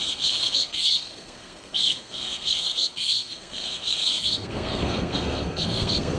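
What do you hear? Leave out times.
Birds chirping in quick, irregular bursts of high calls.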